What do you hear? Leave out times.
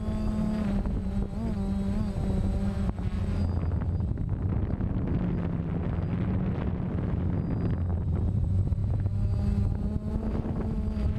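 A multirotor drone's electric motors and propellers buzzing right at its onboard camera. The hum is loud and steady, and its pitch wavers up and down a little as the drone manoeuvres.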